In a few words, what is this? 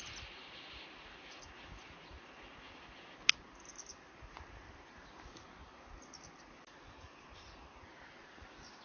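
lighter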